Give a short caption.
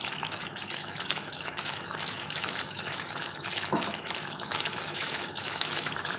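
Thick sambal sauce simmering and sizzling in a pan with fried boiled eggs.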